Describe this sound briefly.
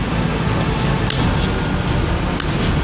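Diagonal cutting pliers snipping and tearing the cardboard tube of an aerial firework shell.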